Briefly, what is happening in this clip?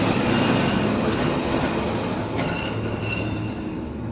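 A vehicle passing by.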